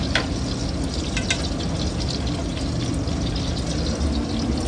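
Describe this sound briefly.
A metal spoon clicks a few times against a cast iron skillet of thick gravy as a spoonful is scooped out, over a steady hiss.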